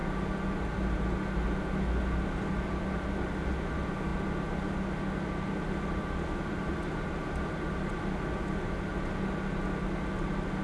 early morning ambience in the great hall, at Trieste main station
(SD702, DPA4060)
Trieste, Italy